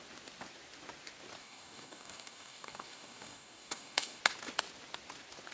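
Rustling and crackling of leaves and plant stems being handled, with a few sharp snaps about four seconds in.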